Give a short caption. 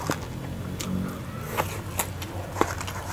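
A person chewing a mouthful of food with lips closed, close to a clip-on microphone, with scattered faint mouth clicks.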